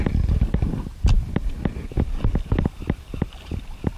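Irregular sharp clicks and taps, two or three a second, over a low rumble that fades after the first second or so.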